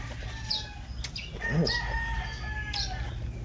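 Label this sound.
rooster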